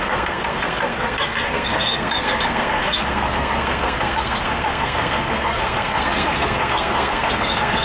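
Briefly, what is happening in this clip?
Diesel engines of heavy earthmoving machinery running steadily, with scattered sharp clanks through the din.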